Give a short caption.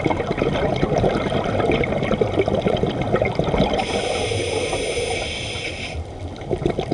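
Muffled underwater sound heard through a camera housing: a steady watery wash with faint crackling.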